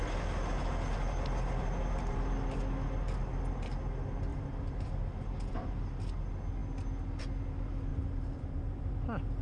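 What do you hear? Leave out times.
Kenworth semi truck's diesel engine idling steadily with the PTO engaged, driving the hydraulic pump for the lowboy trailer's gooseneck.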